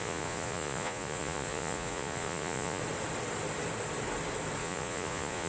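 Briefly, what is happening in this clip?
Carton gluing machine running steadily: a constant mechanical clatter of belts and rollers with a thin steady hum and whine, and scattered sharp clicks.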